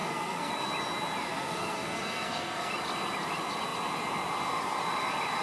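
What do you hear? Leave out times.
Airbus A330 jet engines running at taxi power in the distance, a steady hum with a thin high whine.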